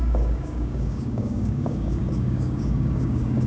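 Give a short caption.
Marker pen writing capital letters on a whiteboard: a run of short scratchy strokes, over a steady low hum.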